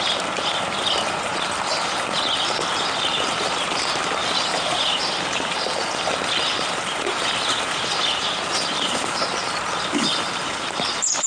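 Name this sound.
Steller's jay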